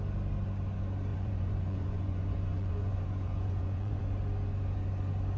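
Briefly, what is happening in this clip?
John Deere tractor engine running steadily under load while mowing alfalfa, heard from inside the cab as a constant low drone.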